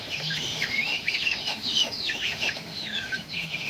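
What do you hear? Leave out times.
A flock of young guineafowl (keets) chirping and peeping continuously, many high calls overlapping.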